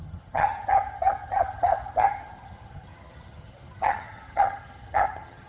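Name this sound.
dog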